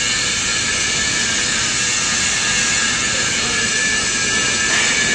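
Hydraulic system of a 160-ton scrap metal baler running: a steady hiss with a faint whine.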